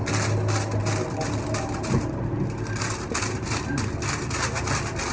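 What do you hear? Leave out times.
Aluminium highlight foils rustling and crinkling in quick irregular bursts as they are handled and folded against the hair, with a tint brush working on them.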